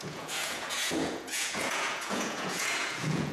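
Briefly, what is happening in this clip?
An irregular run of knocks, scuffs and footfalls as someone clambers over rattan chairs.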